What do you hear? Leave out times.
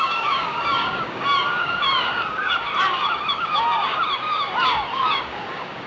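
A flock of gulls calling.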